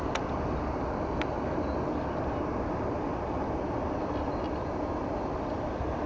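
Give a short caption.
Steady low rumbling outdoor noise on the camera microphone.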